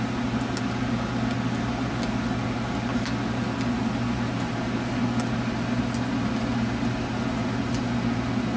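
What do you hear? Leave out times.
A steady low mechanical hum, like a running motor or fan, unchanged throughout, with a few faint light ticks over it.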